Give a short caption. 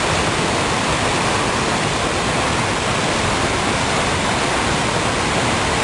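Water from an artificial cascade fountain falling down a stepped stone wall into a shallow pool.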